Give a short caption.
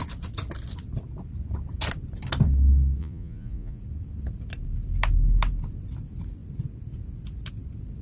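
Scattered sharp clicks and light taps of small tools and plastic tablet parts handled during disassembly, in irregular clusters.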